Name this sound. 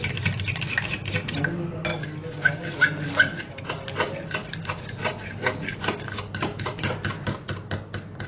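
whisking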